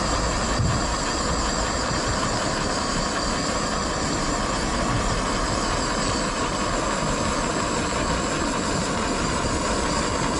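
Butane mini-torch jet flame hissing steadily while it heats shrink tubing over a crimped wire terminal, with a brief knock about half a second in and another near the end.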